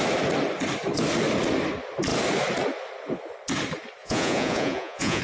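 Aerial fireworks bursting in quick succession: about six sharp bangs, each followed by a crackling hiss that fades before the next.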